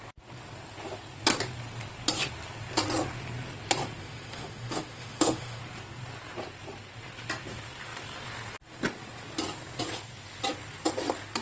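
Metal spatula clinking and scraping against a wok as tofu and melinjo leaves are tossed in a stir-fry: irregular knocks, one or two a second, over a low steady hum.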